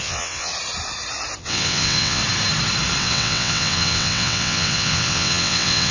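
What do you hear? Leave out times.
Hand-held glass-bead blast gun blasting a bare aluminium motocross frame: a steady hiss of compressed air and blast media.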